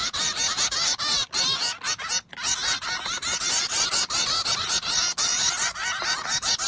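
A group of small pet finches chirping rapidly, many short high calls overlapping almost without a break.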